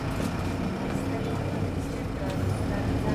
Bus leaving one of the most crowded bus stations in the city.